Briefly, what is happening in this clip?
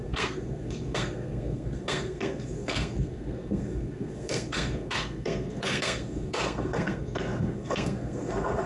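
Singer 401A sewing machine running at a steady speed, stitching a cam pattern at a very short stitch length.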